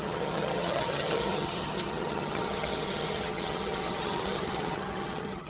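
HP PageWide Managed Color MFP E77650 printer running, a steady mechanical hum with a brief dip about a second in and again near the end.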